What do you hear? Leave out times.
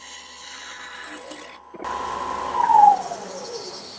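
Wood lathe turning a sycamore bowl blank: a gouge cutting the wood with a continuous hiss of shavings over the lathe motor's steady whine.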